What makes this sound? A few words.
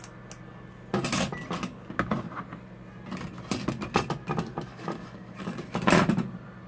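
tool handling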